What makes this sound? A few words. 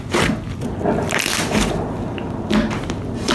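slime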